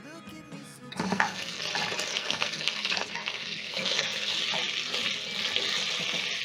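Pieces of boiled beef hitting hot oil with fried onions, garlic and ginger in a cooking pot: a steady sizzle starts suddenly about a second in, while a wooden spatula stirs the meat.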